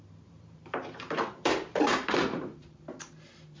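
Scraping and knocks as the screen-covered sheet of wet handmade paper is moved aside on the work surface, loudest about two seconds in, then a single click.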